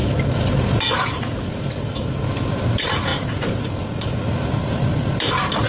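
A slotted metal spatula scrapes and knocks against a metal pot in a few sharp strokes as pieces of mutton are stirred into a tomato sauce. Under the strokes the sauce sizzles steadily as it fries.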